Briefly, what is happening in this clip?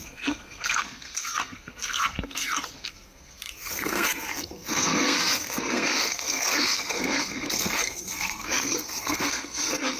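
Dry, flaky freezer frost crunching as it is scraped up and bitten: a long run of crisp crunches and crackles.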